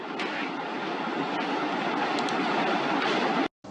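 Steady rushing background noise picked up through a video-call microphone, growing louder for about three seconds. It cuts off suddenly near the end as the microphone is muted.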